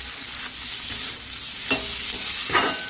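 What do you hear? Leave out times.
Shredded potatoes (aloo bhaja) sizzling in oil in an aluminium kadai on a low flame while a metal spatula stirs them, scraping and clinking against the pan.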